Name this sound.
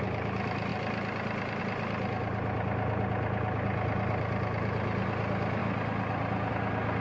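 tractor engine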